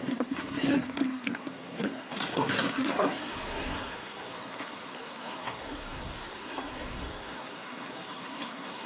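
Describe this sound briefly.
Chunks of carrot, turnip and courgette dropped by hand into a steaming pot of broth, giving repeated splashes and knocks in several bursts.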